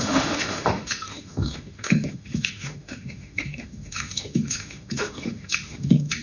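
A person chewing a mouthful of beef steak, a faint run of short, irregular mouth clicks.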